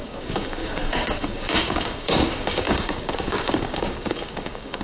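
Footsteps of a group of men climbing stairs: uneven, overlapping sharp steps, a few per second, loudest in the middle.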